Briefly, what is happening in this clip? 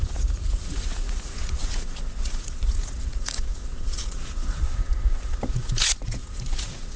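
Rustling and scattered knocks of a kayak angler handling a crappie and a hooped mesh keeper bag over the boat's side.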